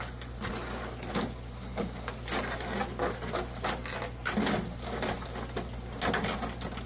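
Stiff clear plastic packaging trays crackling and clicking irregularly as they are lifted off and handled, with a few louder clicks late on.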